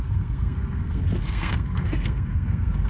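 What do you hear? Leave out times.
Plastic litter crinkling and scraping a few times as it is picked up out of dry grass, over a steady low rumble.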